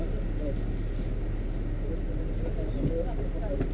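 City bus engine idling as a steady low hum, heard from inside the cabin while the bus stands at a stop, with indistinct passengers' voices.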